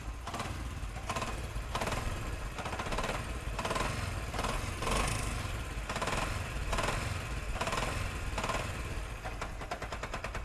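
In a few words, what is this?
motorcycle engine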